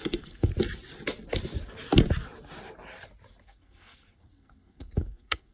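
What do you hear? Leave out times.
Rustling, scraping and knocks of an iPad Air's white cardboard box being handled as its lid is lifted off.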